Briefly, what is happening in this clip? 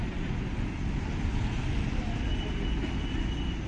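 Steady low rumble of road traffic and vehicle engines.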